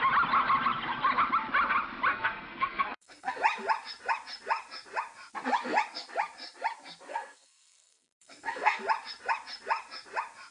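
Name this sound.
zebra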